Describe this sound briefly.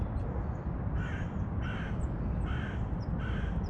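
Wild birds calling outdoors.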